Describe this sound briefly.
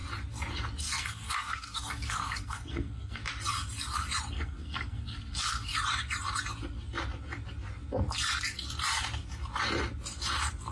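Chewing and crunching of a fluffy, snow-like block of frozen ice, close on a clip-on microphone: dense crackling crunches in clusters, one bite after another with short pauses between.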